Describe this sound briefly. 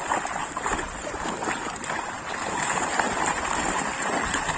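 Pond water sloshing and splashing as a seine net is hauled in to the bank, with fish thrashing inside the net.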